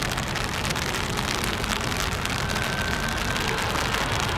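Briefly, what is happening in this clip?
Steady rain falling, an even hiss.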